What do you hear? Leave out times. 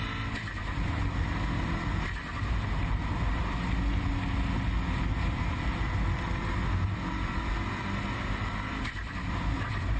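A car engine revving hard at speed, its pitch repeatedly climbing and falling with gear changes and lifts off the throttle, over a heavy steady road rumble.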